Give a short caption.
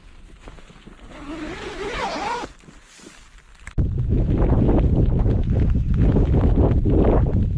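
Wind gusting hard against the microphone outside on open moorland, a loud low rumbling buffet in two long stretches.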